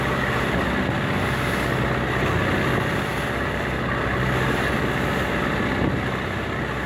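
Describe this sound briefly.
Fishing boat engine running steadily under way, under the rush and splash of the hull cutting through choppy waves, with wind on the microphone.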